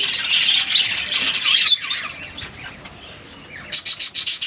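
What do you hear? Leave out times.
A flock of budgerigars chattering and warbling: dense, rapid high chirps that come and go in stretches, with a couple of quieter spells between.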